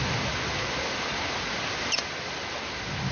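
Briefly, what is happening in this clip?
Steady rain falling, an even hiss throughout.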